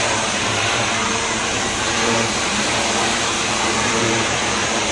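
High-pressure blast nozzle hissing steadily as it strips barnacle crust from a ship's steel hull, with a steady engine hum underneath.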